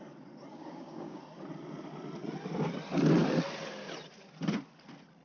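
Large brushless electric RC monster truck driving hard on dirt: motor whine and tyre noise build to a peak about three seconds in. A single sharp thump follows near the end.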